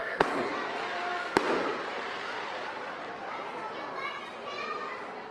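Fireworks exploding overhead: two sharp bangs about a second apart near the start, the second followed by a brief rumbling echo. People talk in the background throughout.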